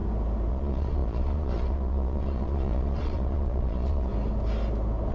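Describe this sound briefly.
Steady loud driving rumble of a vehicle at highway speed, heard from inside the cab: engine and tyre noise on wet pavement.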